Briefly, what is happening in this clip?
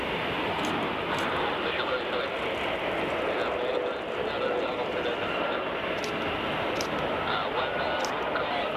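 Twin jet engines of a United Boeing 777 spooling up on the takeoff roll.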